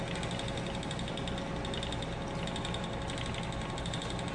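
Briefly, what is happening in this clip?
Ashford Elizabeth 2 spinning wheel running steadily under treadling: an even whir of the drive wheel and flyer with fast, light ticking.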